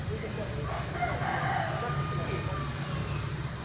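A faint, drawn-out rooster crow beginning about half a second in, over a steady low rumble.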